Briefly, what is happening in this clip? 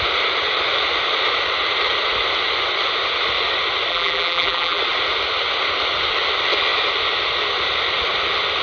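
AM radio static hissing steadily from a handheld scanner's speaker tuned to 27.045 MHz, with no voice coming through.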